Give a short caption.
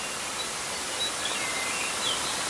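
Steady, even hiss of background noise, with a few faint, short high chirps over it.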